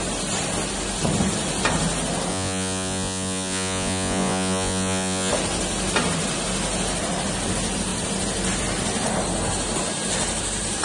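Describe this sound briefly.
Automatic paper log saw running as it cuts kitchen-towel logs into rolls: a steady machine hum and hiss.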